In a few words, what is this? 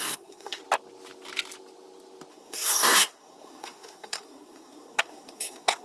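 drill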